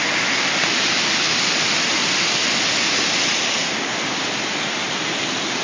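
Fast stream of white water rushing and splashing over rock ledges: a steady rush that drops slightly in level about three and a half seconds in.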